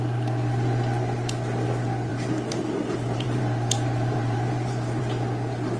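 A steady low hum, with a few faint clicks as a thin tool picks at the ribbon-cable connector and tape on the back of a laptop LCD panel.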